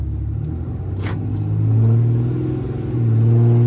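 6.7-litre Cummins turbo-diesel in a Ram 2500 with a 5-inch straight-pipe exhaust, pulling away under throttle. The engine note swells louder about two seconds in, eases briefly, then rises again.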